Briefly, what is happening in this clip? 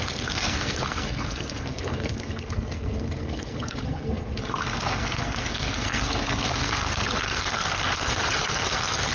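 Many small fish thrashing and splashing in shallow water: a continuous watery spatter.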